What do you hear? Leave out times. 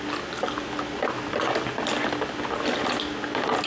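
Close-miked mouth sounds of sipping water through the straw of a large plastic water bottle.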